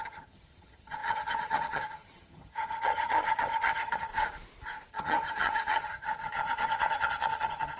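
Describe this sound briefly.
Knew Concepts fretsaw's fine blade sawing through pine with rapid back-and-forth strokes, cutting out the waste between dovetail tails.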